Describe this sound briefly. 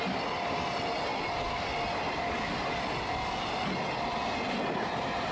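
Container flat wagons of a JR Freight train rolling past close by: a steady rumble and clatter of steel wheels on the rails, with a thin steady whine over it.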